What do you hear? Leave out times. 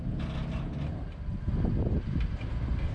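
BMW M3's twin-turbo straight-six engine running at low revs as the car creeps up onto a car trailer, with occasional knocks and clicks on top.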